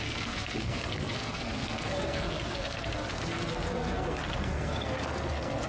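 Battered vegetable fritters deep-frying in a pan of hot oil: a steady, dense sizzle full of fine crackles.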